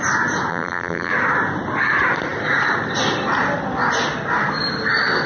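Crows cawing over and over, harsh calls roughly twice a second, with a dog crunching biscuits underneath.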